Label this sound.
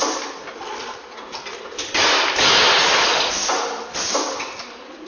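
test rig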